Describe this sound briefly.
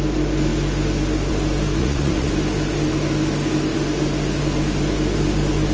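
Steady electrical hum with a constant hiss, the background noise of an old videotape transfer.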